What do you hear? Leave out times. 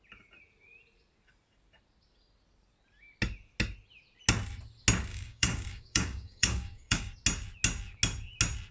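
Metal parts of an old compressor being handled and set down on a bench, with scattered knocks and clatters.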